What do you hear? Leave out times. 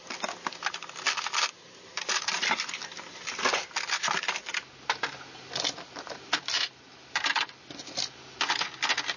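Makeup products and plastic organizer trays clicking and clattering as they are handled and set down in a vanity drawer: a fast, irregular run of small knocks.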